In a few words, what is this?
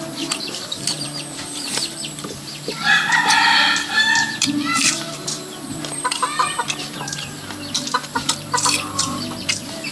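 chicken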